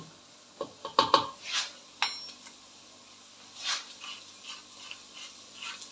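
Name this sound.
spice grinder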